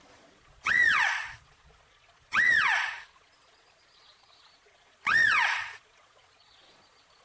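Philippine mouse-deer calling: three short, loud calls, each rising and then falling in pitch, coming at uneven gaps of about two to three seconds.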